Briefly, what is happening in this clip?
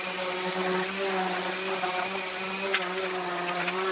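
Electric random orbit sander running steadily, its motor hum over the hiss of the pad scuffing across rough pallet-wood boards, with a few light knocks as it is moved over the wood.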